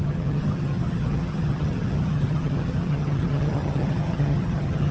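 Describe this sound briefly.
Dense city traffic heard from a motor scooter: a steady low rumble of motorcycle and car engines.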